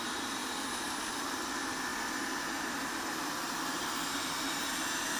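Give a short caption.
Xiaomi Mi Robot Vacuum Mop Pro robot vacuum running steadily while returning to its charging dock.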